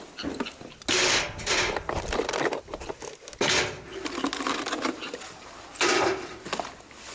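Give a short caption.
Cardboard rustling and tearing and short knocks as charcoal briquettes are dropped into wire baskets set in metal buckets.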